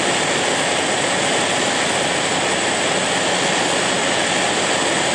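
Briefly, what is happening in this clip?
Steady drone of a floatplane's propeller engine and airflow in flight, heard from inside the cabin.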